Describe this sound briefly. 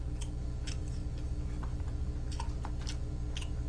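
Eating at a desk: irregular faint clicks of chopsticks against a plastic takeout tray of tteokbokki, with chewing, over a steady low hum.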